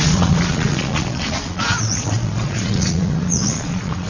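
Outdoor ambience with a steady low hum and scattered faint clicks. Two short, high animal chirps come about two seconds in and again near the end.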